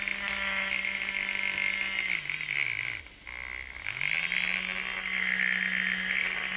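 Nestlé-branded battery milk frother (coffee stirrer) with its wire whisk spinning in air. The small motor spins up, runs for about three seconds and winds down, then is switched on again for a longer run. A buzzing rattle rides over the motor hum throughout, which the owner puts down to the black plastic sleeve rubbing.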